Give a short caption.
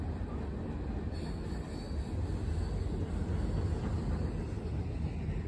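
Freight train cars rolling across a steel girder bridge overhead: a loud, steady rumble of wheels on rail.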